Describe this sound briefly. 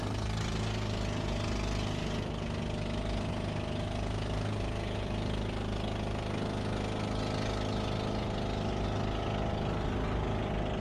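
Small motorized fishing boat's engine running steadily under way, one even, unbroken drone.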